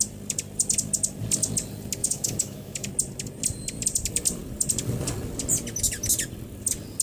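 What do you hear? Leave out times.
Hummingbirds chipping and twittering.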